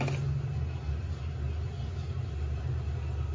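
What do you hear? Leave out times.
A steady low rumble.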